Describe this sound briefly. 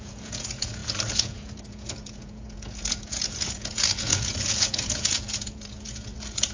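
Copper windings being pulled and pried out of an electric motor's steel stator core: irregular scraping, crinkling and rustling of the wires.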